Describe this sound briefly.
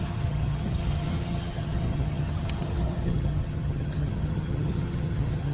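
Freight train tank cars rolling past on steel rails: a steady rumble of wheels on track, with a few brief sharp metallic clicks from the wheels and rails.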